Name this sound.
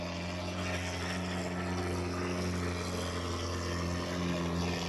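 boat engine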